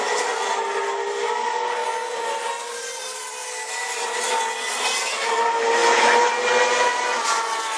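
Formula One cars' 2.4-litre V8 engines at high revs as the cars pass one after another through a fast corner, the high whine gliding up and down in pitch and loudest about six and a half seconds in.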